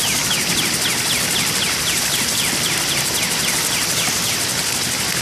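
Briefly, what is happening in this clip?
Steady outdoor background hiss with no distinct events.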